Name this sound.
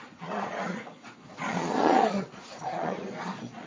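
dog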